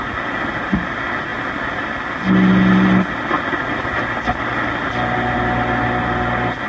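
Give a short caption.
1942 Zenith 8S661 console radio being tuned between stations.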